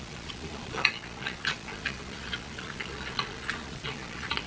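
A man chewing a mouthful of food close to the microphone, with irregular short mouth clicks and lip smacks, several a second.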